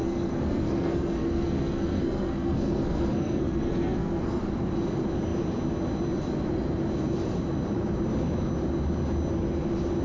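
Inside a Silver Line city bus while it runs: a steady noise from the drivetrain and road with a constant low hum, and no sudden sounds.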